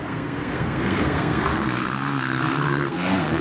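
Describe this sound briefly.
Several motocross dirt bikes racing, their engines revving up and down as they accelerate out of turns and climb a hill. The sound fades briefly a few times as the bikes pass by.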